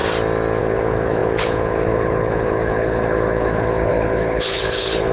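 VIAIR 450P-RV portable 12-volt air compressor running with a steady motor hum while inflating a motorhome's steer tire. Short bursts of air hiss come at the inflator chuck on the valve stem, briefly twice early on, then a louder hiss near the end.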